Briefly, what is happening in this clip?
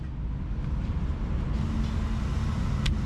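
Steady low rumble of road traffic, with a cleaver chopping on a thick wooden chopping block.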